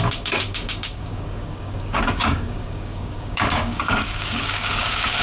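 Stove burner igniter clicking rapidly as the burner is turned to high, stopping about a second in, followed by two single knocks. Toward the end a faint sizzle of chicken breast starting to fry in olive oil in the frying pan begins to rise.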